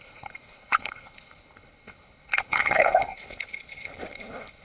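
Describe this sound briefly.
Muffled underwater sound through an action camera's waterproof housing.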